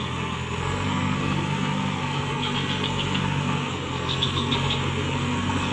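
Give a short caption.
JCB backhoe loader's diesel engine working as the front bucket pushes soil, its pitch rising and falling with the throttle.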